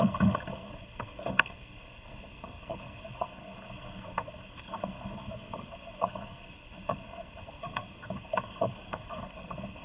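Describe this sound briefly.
Small waves lapping and slapping against a fishing kayak's hull, with irregular light knocks and splashes.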